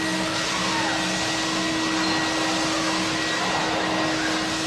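Backpack vacuum cleaner running steadily: a continuous rush of air with a steady hum and a high, steady whine from its motor.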